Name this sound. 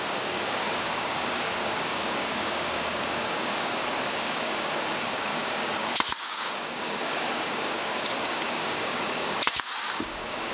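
nail gun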